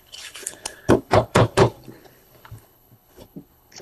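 A sleeved trading card handled into a rigid clear plastic top loader: a short scrape of plastic, then four quick, sharp knocks of hard plastic about a second in, followed by a few light clicks.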